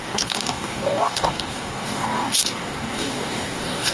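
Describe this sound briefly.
Hens pecking grapes off a bunch, their beaks making sharp, scattered clicks and taps. One short pitched call.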